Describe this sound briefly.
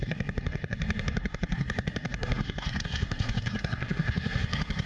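Agusta-Bell AB212 twin-turbine helicopter flying low and close, its two-blade main rotor beating in a fast, steady pulse.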